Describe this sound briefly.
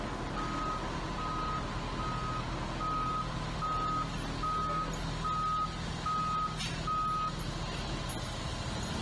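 Backup alarm of a fire truck beeping steadily at an even pace while the truck reverses, over the low hum of its idling diesel engine.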